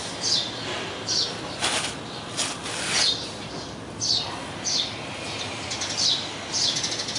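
A small bird chirping over and over, about one short call a second, each falling in pitch. A couple of sharp clicks come about two seconds in.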